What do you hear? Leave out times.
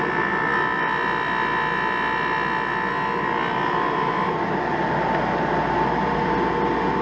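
A few clicks and knocks as the miter gauge of a Porter-Cable disc sander is set.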